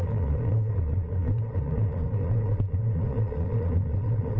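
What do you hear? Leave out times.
Steady, loud rumble of wind and road vibration picked up by a handlebar-mounted action camera on a moving bicycle, with passing car traffic mixed in.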